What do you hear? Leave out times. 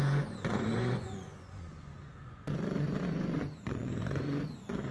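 Custom Freightliner semi truck's diesel engine revving hard during burnouts and donuts.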